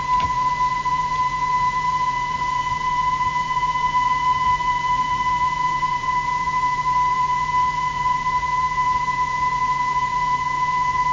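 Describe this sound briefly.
A steady 1 kHz test tone, received and demodulated by an FM CB radio on the test bench and played through its speaker.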